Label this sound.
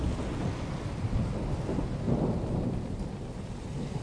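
thunderstorm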